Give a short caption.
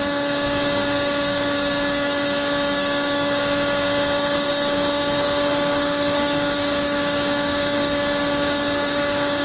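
Electric motor and propeller of a Hubsan Spyhawk model plane running at a steady throttle in flight, heard from the camera on board as a constant whine with many overtones.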